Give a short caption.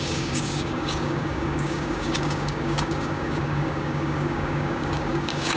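Soft paper handling and rustling as a small memo pad, freshly glued along its edge with Mod Podge, is flexed and handled, with a few sharp clicks.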